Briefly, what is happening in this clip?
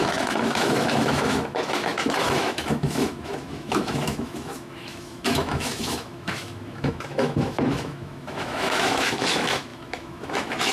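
Cardboard box and plastic packaging being handled during unboxing.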